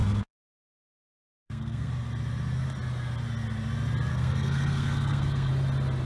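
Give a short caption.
Engine of a modified Land Rover trials vehicle driving off-road, revs rising and falling as the driver works the throttle.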